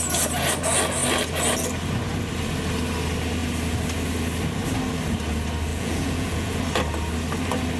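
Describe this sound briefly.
Volvo EC210B crawler excavator's diesel engine running steadily as the machine travels on its steel tracks.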